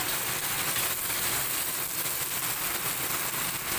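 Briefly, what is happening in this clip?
Snails sizzling in hot oil in a steel wok as they are stir-fried, with a metal spatula scraping and clicking against the pan now and then.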